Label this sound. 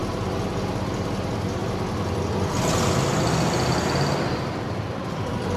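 SUV engine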